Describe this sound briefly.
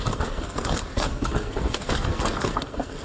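Mountain bike descending a rocky trail: a dense, irregular run of knocks and rattles from the tyres striking rock and the bike jolting, over a low rumble.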